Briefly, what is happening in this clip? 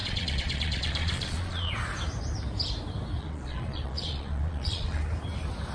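Several birds singing and chirping: many short high chirps and a couple of rapid trills, over a steady low rumble.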